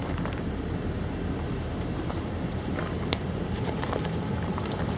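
Diesel freight locomotive running as it rolls slowly forward at the head of a train, a steady low drone with a few light clicks and one sharper click about three seconds in.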